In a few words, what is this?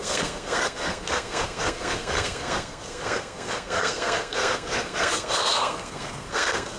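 cardboard box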